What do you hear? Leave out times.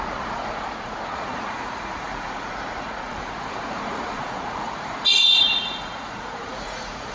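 City street traffic: steady road noise, with a car passing close.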